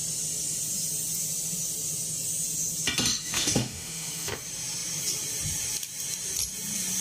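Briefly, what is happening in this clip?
Several light metallic clinks and taps of tweezers and tools.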